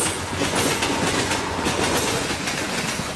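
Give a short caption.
Freight train led by three GE C40-8 diesel locomotives sounding its multi-chime air horn for a grade crossing: a long blast, a shorter one.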